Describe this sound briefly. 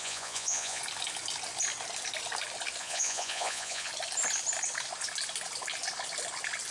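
Water trickling steadily in a garden water feature.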